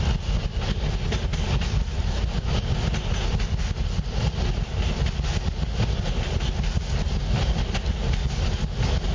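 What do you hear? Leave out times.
New York subway trains on elevated track: an R160 F train pulling out and a track geometry car rolling past, a steady loud rumble and clatter of steel wheels on the rails.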